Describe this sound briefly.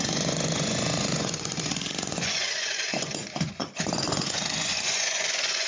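Corded electric demolition hammer breaking up a concrete slab, its chisel bit pounding into the concrete in a fast, continuous rattle. It stops briefly a few times when the trigger is let go.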